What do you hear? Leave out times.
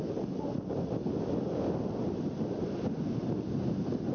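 Wind blowing across the camera microphone over small waves breaking and washing on a beach.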